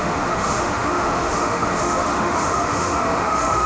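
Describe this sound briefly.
Interior of an MTR M-train metro car running on the line.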